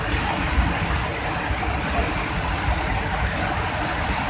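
A waterfall pouring over a wide ledge into churning white water: a steady rush of falling water with a low rumble beneath it. The fall is very noisy.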